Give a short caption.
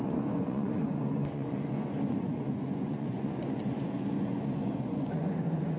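Inside a moving motor vehicle: a steady engine drone with road and wind rumble, heard through an old camcorder's built-in microphone.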